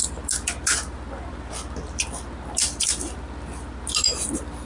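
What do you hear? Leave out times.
Crisp panipuri shells being cracked open with the fingers and crunched while being eaten: an irregular run of short, sharp cracks and crunches.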